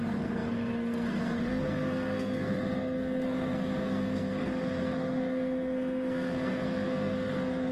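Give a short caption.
John Deere 50G compact excavator's diesel engine and hydraulics running steadily, heard from inside the cab.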